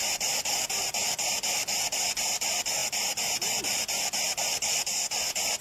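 Spirit box radio scanning through stations: a steady hiss of static chopped into short pieces about five times a second.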